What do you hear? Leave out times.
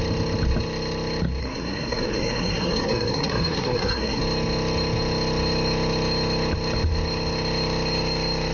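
Small gas-fired free-piston Stirling engine running with a steady hum at a fixed pitch over a faint hiss, while generating electricity.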